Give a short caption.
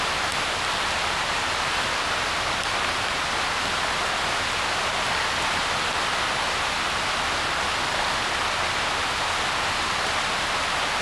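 Mountain river rushing steadily over rocks: a constant, even water noise with a strong current.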